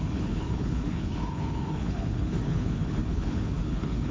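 Steady, loud rumble of a Boeing 757-200's jet engines and rushing air, heard inside the passenger cabin during the approach to land.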